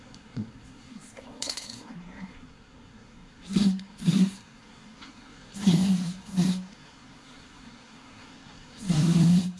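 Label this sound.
spray paint can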